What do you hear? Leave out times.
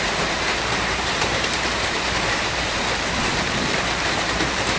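Steady rain falling.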